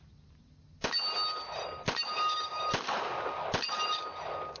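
Four shots from a Ruger SR1911 .45 ACP pistol, about a second apart, the first about a second in. Each is followed by a ringing clang from a steel plate target being hit, which fades before the next shot.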